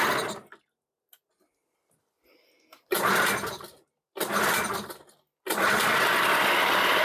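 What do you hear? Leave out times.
1999 Tohatsu 3.5 hp two-stroke outboard being pull-started: three short bursts as the recoil cord is pulled.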